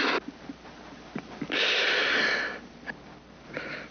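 A man's long breathy exhale, like a sigh, lasting about a second near the middle, with a couple of faint clicks around it.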